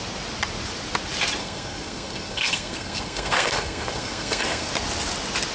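Scattered light clicks and knocks, about half a dozen at irregular intervals with a small cluster a little after halfway, from tools and parts being handled while the throttle and brake lever clamps on a bicycle handlebar are tightened. A steady faint outdoor hiss runs underneath.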